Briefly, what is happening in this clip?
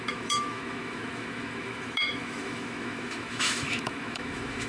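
Ceramic mixing bowl and whisk clinking together as egg custard is poured and scraped out: several light ringing ticks.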